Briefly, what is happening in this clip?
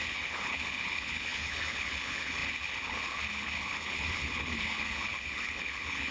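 Steady wind and road noise from a Yamaha Thundercat motorcycle at motorway speed, with its inline-four engine running underneath and its pitch drifting slightly up and down a few times.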